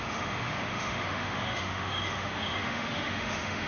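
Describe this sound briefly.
Outdoor ambience.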